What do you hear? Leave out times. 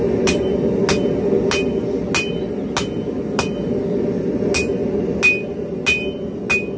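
Hand hammer striking hot spring steel on a steel anvil, each blow with a short metallic ring. A few blows.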